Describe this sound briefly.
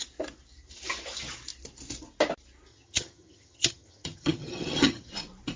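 Sticks of firewood knocking and scraping together as they are laid on the ash of a wood-fired stone hearth, with scattered sharp clicks.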